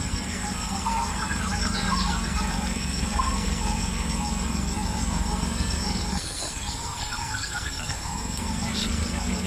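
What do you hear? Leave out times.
Insects trilling steadily at a high pitch, with scattered short bird chirps.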